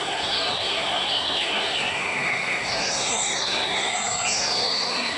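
Songbirds singing in the trees beside the line, a string of short falling chirps, over a faint steady background hum.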